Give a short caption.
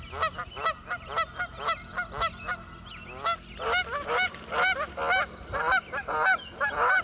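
A flock of geese honking.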